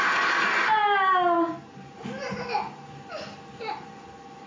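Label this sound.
child voice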